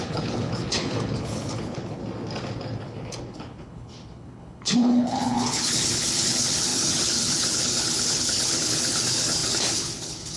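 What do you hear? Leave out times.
Hobart 60-quart mixer running with its wire whip in an empty bowl.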